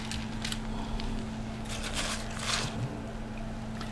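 Handfuls of shredded fresh cabbage dropped and pressed into a baking pan over a layer of cornflakes, giving a few soft rustles, over a steady low hum.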